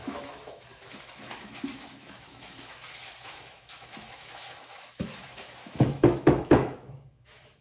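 A spoon scraping and scooping wet pulp and seeds out of a hollowed pumpkin. Near the end there is a quick run of about five loud knocks.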